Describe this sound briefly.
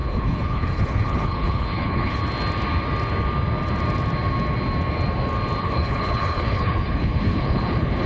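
The General Electric CF6-50 turbofans of an MD-10-30F jet freighter running at low taxi power as it taxis. A steady rumble carries a high engine whine held on two steady pitches.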